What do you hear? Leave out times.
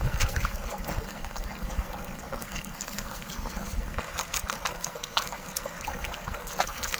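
Shallow stream trickling over stones, with scattered small splashes and scrapes as hands scrub a flat stone in the water.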